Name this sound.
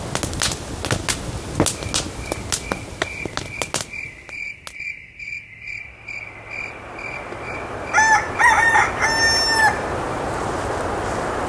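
campfire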